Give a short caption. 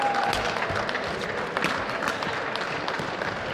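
Badminton rackets striking the shuttlecock in a rally.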